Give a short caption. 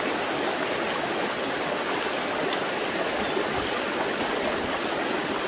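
Steady rush of running stream water.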